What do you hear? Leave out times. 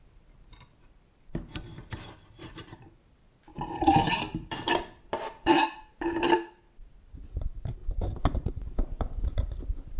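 Hand tools scraping and rubbing on old machine parts in irregular strokes, with light clicks and clinks and a longer squeaky stroke in the later part.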